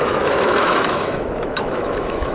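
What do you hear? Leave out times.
Mountain bike rolling on grass in a wheelie: steady tyre and drivetrain noise with faint freewheel ticking, and a few sharp clicks.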